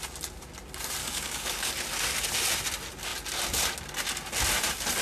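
Crisp organza suit fabric rustling and crinkling as it is unfolded and shaken out, with a soft thump about four and a half seconds in.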